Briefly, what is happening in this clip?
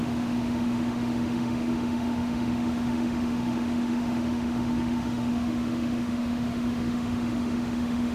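Dayton 1TDU2 blower of a homemade laminar flow hood running, pushing air through HEPA filters: a steady low hum over an even rush of air.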